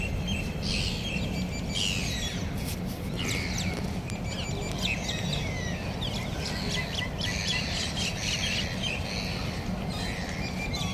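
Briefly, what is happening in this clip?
Birds calling: many short, high, often falling chirps and calls that overlap and come and go, over a steady low background noise.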